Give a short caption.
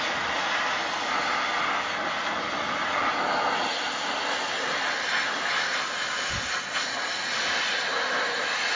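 Compressed-air gun blasting dirt off a snowmobile carburetor: a loud, steady hiss.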